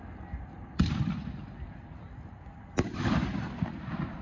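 'Cowboy Fight' consumer fireworks cake firing shots: two sharp bangs about two seconds apart, one about half a second in and one about two and a half seconds in, each trailing off over about a second.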